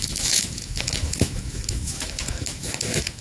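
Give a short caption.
Cord rasping and rubbing against the bark of three sticks as it is wrapped round and pulled tight in a tripod lashing, with scattered sharp clicks.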